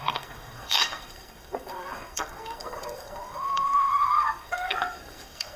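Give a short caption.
Chickens clucking on and off, with a few sharp clicks.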